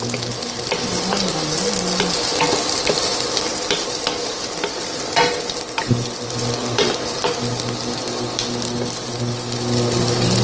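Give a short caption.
Chopped bell peppers, onion and garlic sizzling in olive oil in a large nonstick wok, stirred with a wooden spatula that clicks and scrapes against the pan now and then.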